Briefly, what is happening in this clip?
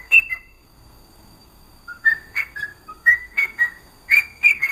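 Cockatiel whistling and chirping a fast run of short, clear notes.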